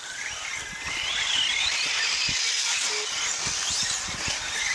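RC race cars' motors whining on a dirt track, the pitch rising and falling as the cars speed up, brake and pass, with scattered low thumps. The sound grows louder about a second in.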